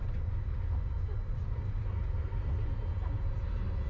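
Cabin running noise of a Uijeongbu light rail car moving along its elevated guideway: a steady low rumble from the rubber-tyred running gear, with faint steady high-pitched whines from the drive equipment.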